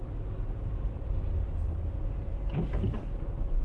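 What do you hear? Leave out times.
Steady engine and road rumble heard from inside a car cruising on a highway.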